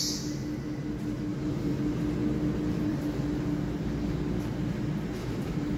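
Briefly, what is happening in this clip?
Taiwan Railway EMU3000 electric multiple unit rolling past a station platform.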